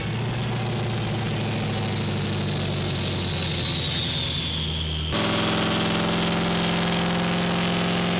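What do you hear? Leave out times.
Turbocharged LS1 V8 of a 1999 Camaro Z28 running on a chassis dyno at 10 psi of boost. Its revs fall, jump abruptly, hold steady.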